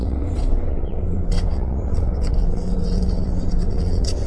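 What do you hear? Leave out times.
Helicopter passing overhead: a steady, rapid low beating of its rotor with an even hum, and a few sharp clicks.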